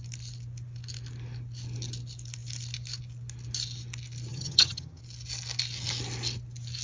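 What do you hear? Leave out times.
Crinkly rustling and scattered light clicks as beaded jewelry is handled and sorted, over a faint steady low hum.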